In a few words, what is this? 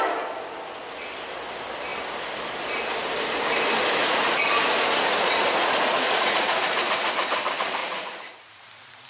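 train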